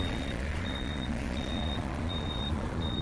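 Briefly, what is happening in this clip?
Kubota mini excavator's diesel engine running steadily.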